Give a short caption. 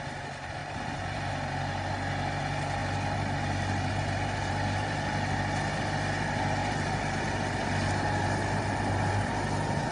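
Farm tractor's diesel engine running steadily under load as it pulls a rotary hay tedder through cut grass, growing louder as it comes closer.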